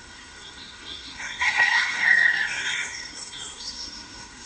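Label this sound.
rooster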